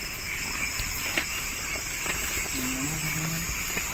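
Steady chorus of night insects, shrill and continuous in several high-pitched bands, with a few faint clicks and a brief faint murmured voice about three seconds in.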